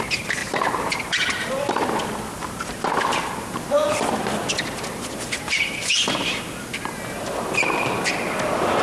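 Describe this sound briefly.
Tennis rally on a hard court.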